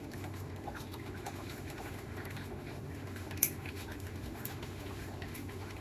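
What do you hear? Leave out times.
Steel toenail nippers snipping thickened toenails.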